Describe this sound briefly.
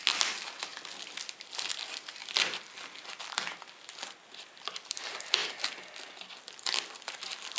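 Clear plastic wrapping on a cardboard monitor box crinkling and rustling in irregular bursts as it is pulled open by hand.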